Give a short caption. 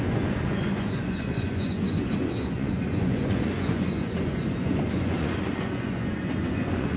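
Double-stack intermodal container well cars of a freight train rolling past.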